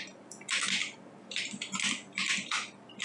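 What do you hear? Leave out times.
Computer keyboard being typed on.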